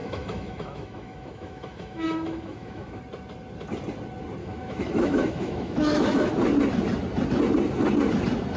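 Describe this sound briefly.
Electric commuter trains passing on the line.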